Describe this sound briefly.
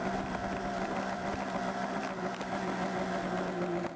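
Suzuki GT380M air-cooled two-stroke triple running through a Piper 3-into-1 exhaust: a steady idle.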